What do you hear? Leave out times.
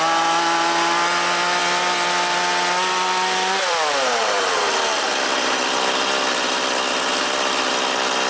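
Stihl MS 180 two-stroke chainsaw engine starting.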